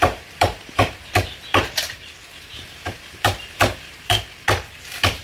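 Hand-tool chopping blows biting into a coconut palm trunk: a quick run of sharp strikes about three a second, a pause of about a second, then another run.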